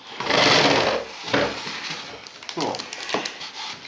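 Hands handling the plastic body of a Bosch Tassimo T55 capsule coffee machine, likely at its water tank: a loud burst of rushing noise about a second long, followed by several light plastic clicks and knocks.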